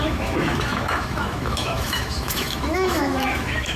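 Light clicks and clinks of chopsticks and small dishes at a restaurant table, scattered through a low steady room hum. A short voiced sound comes about three seconds in.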